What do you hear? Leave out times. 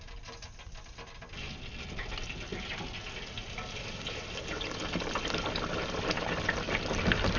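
Breaded crappie fillets going into an electric deep fryer.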